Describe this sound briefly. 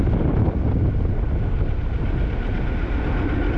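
Riding noise from a Juiced HyperScrambler 2 e-bike under way: wind rushing over the helmet- or bike-mounted camera microphone, with a steady high two-note whine from the bike throughout.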